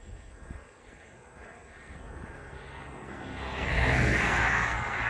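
A car passing close by on the road. Its engine and tyre noise swell to a peak about three and a half seconds in, then fade as it drives off.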